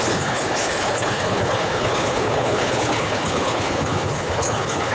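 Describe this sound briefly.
Mixed freight train hauled by a DB Cargo class 193 Siemens Vectron electric locomotive passing close by.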